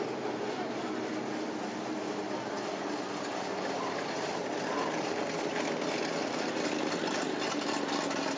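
Several classic cars and Corvettes driving slowly past one after another, their engines and exhausts running in a steady mixed rumble, with a quick ticking or rattling over it in the second half.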